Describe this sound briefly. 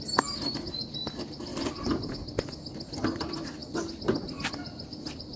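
A steady high insect trill with bird chirps now and then, over scattered knocks and thumps.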